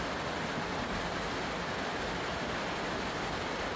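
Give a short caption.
Steady rain falling, a dense, even hiss that does not let up.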